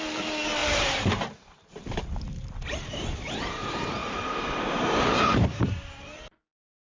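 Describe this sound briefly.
Traxxas XRT 8S electric RC truck driving hard.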